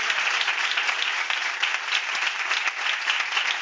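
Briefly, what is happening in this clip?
Applause: many hands clapping in a dense, steady patter that runs on without a break.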